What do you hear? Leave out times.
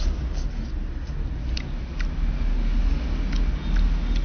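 Eating sounds: a handful of sharp clicks and taps as a utensil works through vegetables in a plastic bowl, over a steady low rumble.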